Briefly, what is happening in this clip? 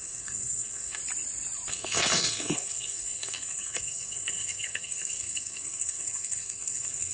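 Steady high-pitched drone of insects.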